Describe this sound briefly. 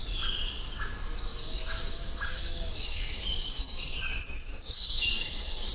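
Several woodland songbirds singing and calling at once, with overlapping trills and rapid runs of repeated notes, over a steady low rumble.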